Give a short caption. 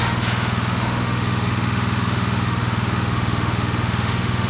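Plasma cutter cutting through steel: a steady, loud buzzing hiss from the arc over a deep electrical hum, with a few faint crackles along the way.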